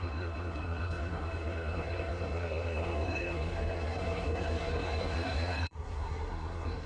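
WDG-4D diesel-electric locomotive idling steadily: a deep engine rumble with a thin high whine over it. It drops out for an instant about six seconds in, then carries on.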